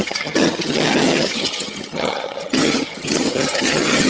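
Hiking boots crunching and sliding on loose rock scree while stepping down a steep slope, in irregular steps with one sharper crunch near three seconds in.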